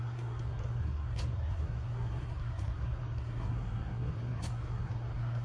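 Chewing and mouth sounds from eating tilapia cooked in soy sauce, with a few sharp clicks, over a steady low hum.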